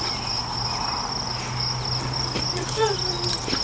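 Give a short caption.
Crickets trilling in a steady, high-pitched chorus, with scattered faint rustles and clicks from a dog pushing through tall brush.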